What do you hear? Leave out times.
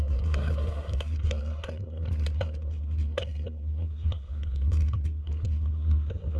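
Mountain bike riding over a sandy dirt track, heard through a handlebar-mounted camera: a heavy low rumble of wind and vibration on the microphone, with the tyres crunching and scraping over the ground and scattered clicks and rattles from the bike.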